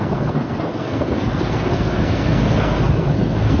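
Mi-17 helicopter flying low overhead, its main rotor chopping loud and steady over the engine noise.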